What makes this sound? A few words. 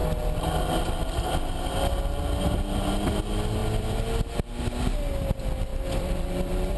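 car engine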